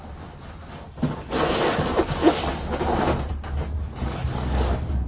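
Rustling and rubbing of gi pants fabric being worked up over a grappling dummy's legs, with a thump about a second in, then a couple of seconds of louder rustling.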